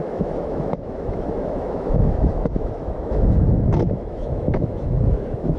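Wind buffeting the camera microphone: a low rumble that grows heavier about one and a half seconds in, with a few sharp clicks.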